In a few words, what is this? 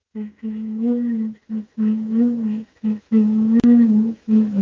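humming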